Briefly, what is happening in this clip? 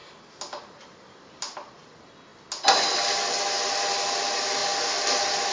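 A few short knocks and rubs as soaked millet-and-rice batter is pushed down by hand in the steel drum of a tabletop wet grinder.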